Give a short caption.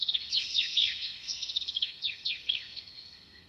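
Birdsong.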